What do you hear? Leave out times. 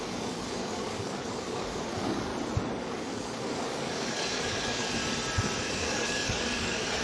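Automatic ten-head cooking oil filling line and its chain conveyors running: a steady mechanical hum and hiss with a few faint clicks.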